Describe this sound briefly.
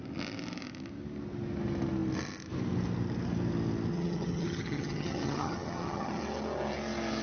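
Lifted pickup mud truck's engine revving hard again and again, its pitch climbing and dropping several times, while the tyres churn and splash through muddy water.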